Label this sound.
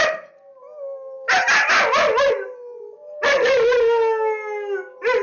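dog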